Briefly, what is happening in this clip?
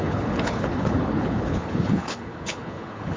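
A motor vehicle's engine running nearby: a steady low hum and rumble of traffic, with a few short sharp clicks.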